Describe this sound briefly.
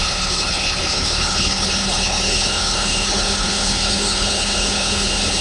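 Blade 450 3D electric RC helicopter running with its rotor spun up: a steady electric motor and gear whine with rotor blade noise. The pitch creeps up slowly.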